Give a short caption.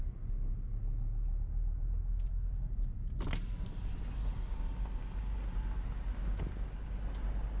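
Vehicle driving on a dirt track, heard from inside the cab: a steady low engine and tyre rumble.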